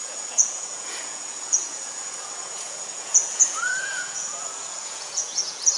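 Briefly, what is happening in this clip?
Outdoor forest ambience.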